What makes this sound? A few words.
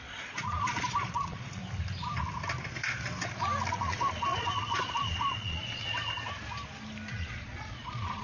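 animal calls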